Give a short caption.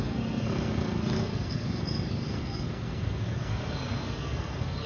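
Dense city motorbike and scooter traffic: a steady rumble of many small engines passing at once.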